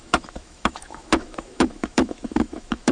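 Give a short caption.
Close-miked eating of hard coloured edible spoons: sharp snapping bites and crunchy chewing, a dense run of cracks and clicks.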